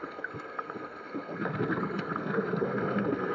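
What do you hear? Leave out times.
A scuba diver breathing through a regulator heard underwater.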